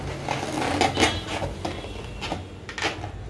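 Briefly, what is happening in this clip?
Small rubber balloon being handled at its neck.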